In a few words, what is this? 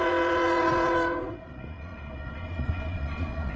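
freight train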